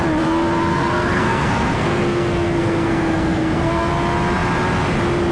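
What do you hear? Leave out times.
Kawasaki ZX-10R inline-four through a new aftermarket Arrow exhaust under hard acceleration at highway speed.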